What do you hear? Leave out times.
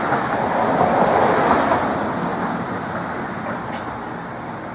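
A vehicle passing.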